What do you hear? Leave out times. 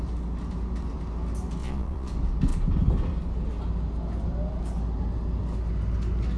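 Tokyo Metro 02 series subway train standing at an underground platform: a steady low hum and rumble with scattered clicks.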